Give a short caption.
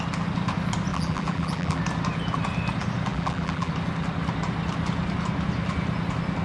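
Hooves of a pair of carriage horses clip-clopping at a steady walk on an asphalt road as they pull a horse-drawn carriage, over a steady low hum of city traffic.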